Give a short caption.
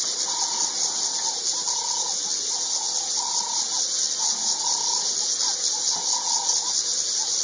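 Steady, high-pitched chirring of insects in dry bush, unbroken throughout.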